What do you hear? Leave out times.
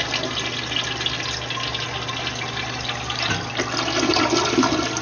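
Toilet flushing.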